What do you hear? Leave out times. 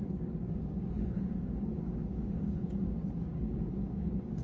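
Steady rumble and low hum inside the cabin of an Airbus A320 on the ground, with a few faint ticks.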